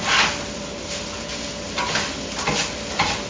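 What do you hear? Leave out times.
Fried rice being stirred and turned in a frying pan with a utensil: irregular scraping strokes against the pan over a light sizzle.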